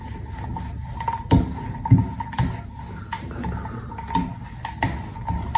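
Paint roller rolled over wet watercolour paper on a plastic sheet, with a run of light, irregular clicks and taps from the roller.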